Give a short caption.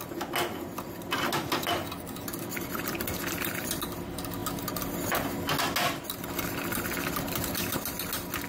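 Wire whisk stirring a thin sugar and cornstarch glaze in a stainless steel saucepan, its wires clicking and tapping against the pot in an uneven rhythm, faint.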